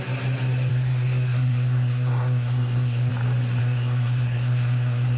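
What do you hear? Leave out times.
Twin engines of a Sea Ray 240 Sport jet boat running at speed.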